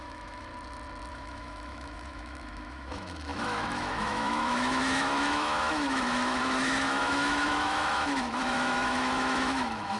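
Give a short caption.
Suzuki V-Strom 650 XT's V-twin engine pulling away through the gears: the pitch climbs and drops back at each of about three upshifts.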